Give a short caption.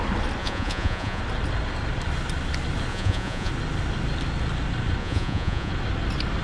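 Road traffic passing on a street.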